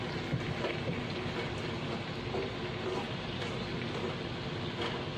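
Pork legs sizzling in hot oil in a nonstick wok while a plastic spatula stirs them, with a steady frying hiss and a few light knocks of the spatula against the pan.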